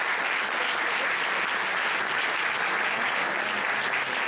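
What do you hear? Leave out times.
Audience applauding steadily: many people clapping at once, a dense, even sound that keeps up throughout.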